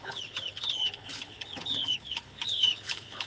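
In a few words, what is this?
chicken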